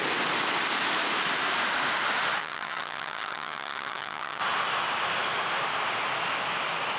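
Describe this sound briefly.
An airliner's engines passing close by.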